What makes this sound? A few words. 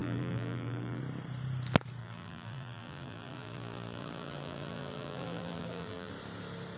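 engine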